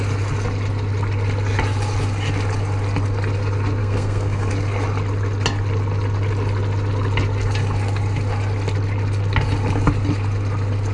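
Goat trotters and thick Greek yogurt sizzling in an Instant Pot's metal inner pot on sauté mode while a wooden spoon stirs them, with occasional light knocks and scrapes of the spoon against the pot, over a steady low hum.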